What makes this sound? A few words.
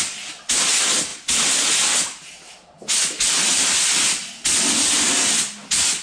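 spray gun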